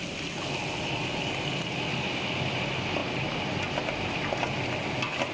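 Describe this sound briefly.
Tap water running into a steel bowl of jengkol slices. After a short break, red ground spice paste sizzles as it hits hot oil in a wok, as a steady frying hiss with a few sharp ticks.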